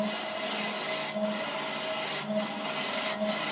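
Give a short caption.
Wood lathe spinning a vase blank while a hand-held turning chisel cuts into it: a steady motor hum under a rough scraping hiss, with frequent irregular clicks as shavings are torn away.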